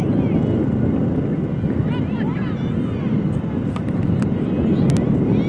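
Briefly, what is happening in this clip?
Wind buffeting the microphone in a steady low rumble, with distant voices of players calling out across the field.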